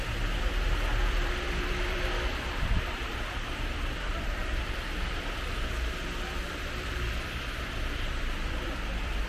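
Steady low rumble and hiss of shop background noise.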